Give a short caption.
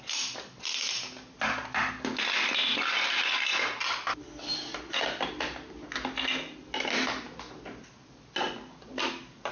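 Large plastic building blocks clattering as hands rummage through a pile of them, in three dense bursts. Between the bursts come many separate sharp clicks and taps as bricks are pressed together.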